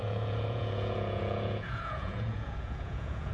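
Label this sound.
diesel engine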